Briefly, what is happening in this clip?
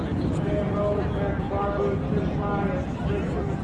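Indistinct voices talking throughout, over a steady low rumble.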